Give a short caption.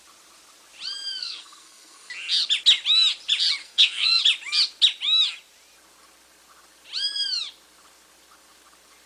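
Great kiskadee (bem-te-vi) calling.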